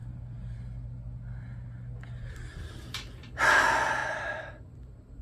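A man draws a faint breath and then lets out a long, heavy sigh about three and a half seconds in, lasting about a second, over a steady low hum.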